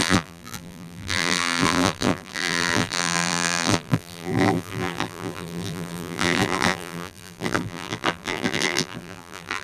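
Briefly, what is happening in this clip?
Scattered knocks, clicks and scrapes as the wooden blocks and wing-nut clamp are fitted around a spray paint can.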